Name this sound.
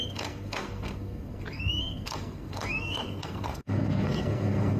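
finch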